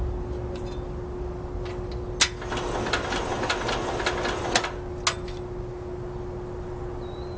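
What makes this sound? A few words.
starter-generator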